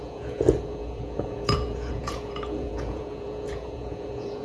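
Metal spoon clinking lightly against ceramic bowls and a plate while eating: a few short clinks, the sharpest about one and a half seconds in, over a faint steady hum.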